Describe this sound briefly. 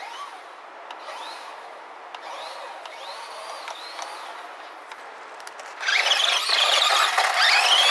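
A 1/18-scale HPI Maverick ION MT electric RC monster truck with its brushed motor and gears whining high-pitched in throttle bursts. Its pitch rises and falls with speed.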